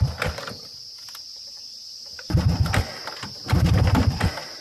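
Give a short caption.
Honda Wave step-through motorcycle being kick-started again and again, about eight kicks, each spinning its single-cylinder four-stroke engine over in a short fast chug that dies away without the engine catching.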